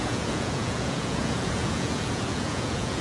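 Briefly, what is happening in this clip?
Floodwater of a river in flash flood rushing by in a loud, steady, unbroken wash of noise.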